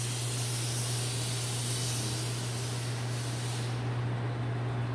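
Electric disinfectant fogging machine spraying: a loud hiss of spray over a steady low motor hum. The hiss cuts off about four seconds in while the hum keeps going.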